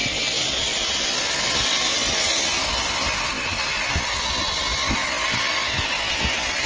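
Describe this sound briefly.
1/10-scale Traxxas TRX-4 Defender RC truck driving over rough ground: its electric motor and drivetrain whir steadily while many short knocks and clatters come from the chassis and tyres.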